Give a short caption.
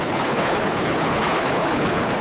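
Steady rushing wind and motor noise from an electric Multiplex EasyStar model plane in flight, heard through its onboard microphone. A faint motor whine runs through the first two-thirds and fades out as the throttle is cut back.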